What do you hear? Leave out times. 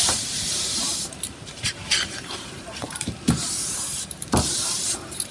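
Handling noises at a craft table.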